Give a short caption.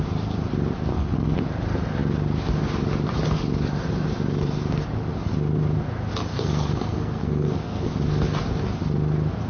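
A plump domestic cat purring faintly while its belly is rubbed.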